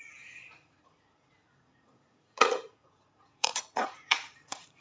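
Pestle pounding into a stone mortar (cobek and ulekan), crushing chilli, shallot and tempe: one sharp knock about halfway through, then a run of knocks at about three a second near the end.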